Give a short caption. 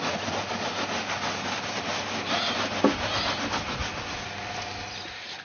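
A wet wash mitt rubbing over a foamed tyre and plastic hubcap.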